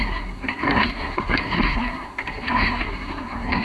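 Sculling shell being rowed: water rushing and oar blades splashing, swelling and easing with each stroke about every two seconds, with a few sharp knocks from the oars and riggers.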